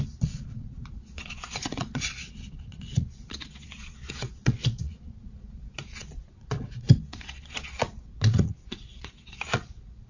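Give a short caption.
Tarot cards being drawn from the deck and laid down on a board, one by one: irregular light taps, flicks and papery slides of card stock, with a few sharper snaps as cards are set down.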